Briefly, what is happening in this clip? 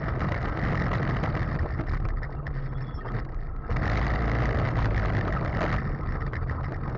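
Small go-kart engine idling.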